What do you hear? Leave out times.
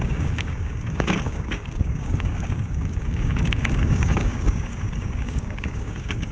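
Mountain bike riding down a dirt and rock trail: tyres crunching over the ground and the bike rattling, with frequent sharp knocks, over a steady low rumble of wind on the camera's microphone.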